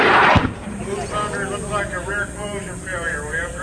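A model rocket's motor roaring just after lift-off, cut off abruptly by a sharp crack about half a second in, on a flight whose motor overpressurized and broke the rocket apart. Excited voices and whoops follow.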